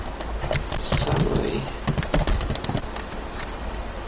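Computer keyboard keys clicking in quick irregular runs as a database name and semicolon are typed, with one louder keystroke near the end, the Enter key sending the command.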